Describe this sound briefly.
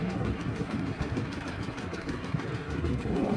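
Two-wheel walking tractor engine idling steadily.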